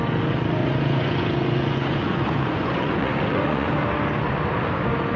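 Steady road traffic noise: passing vehicle engines and tyres make a constant hum.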